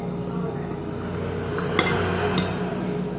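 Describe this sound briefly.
Metal spoon scraping and clinking against a ceramic bowl while scooping curry, with a few sharp clinks.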